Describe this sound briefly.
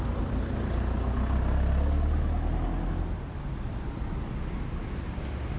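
Road traffic on a town street.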